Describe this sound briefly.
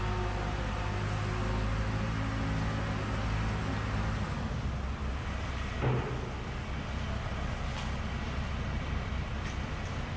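Water from a hose splashing over a large tuna on a wet cutting table, over a steady engine-like hum.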